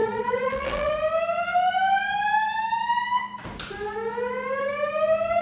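Fire alarm speakers of a Notifier NFS2-640 voice-evacuation system sounding the slow-whoop alert tone, the evacuation signal of a full alarm: two rising sweeps, each climbing for nearly four seconds before starting again low. A short click sounds about half a second in and another near the end of the first sweep.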